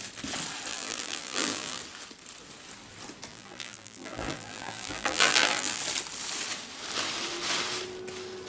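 Plastic wrapping on a computer case crinkling and rustling in irregular bursts as the case is handled.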